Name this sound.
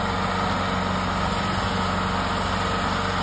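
stump grinder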